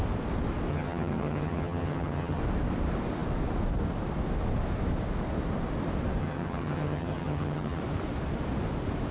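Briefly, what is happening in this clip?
Ocean surf washing onto a sandy beach, with wind buffeting the microphone in gusts.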